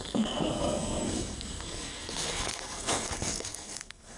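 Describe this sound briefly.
Close-up rustling with scattered taps and knocks right at the microphone, irregular and uneven in loudness, from a monkey moving against the phone or the phone being handled.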